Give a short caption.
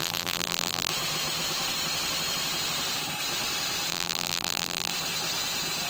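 Small brass twin-cylinder model steam engine running fast: a loud, steady hiss from its exhaust with rapid beats.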